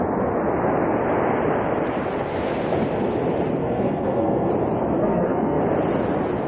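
Sea waves breaking onto a pebble beach: a continuous rush of surf that thickens as new waves crash through the middle.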